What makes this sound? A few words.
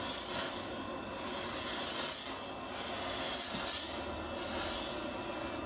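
steam cleaner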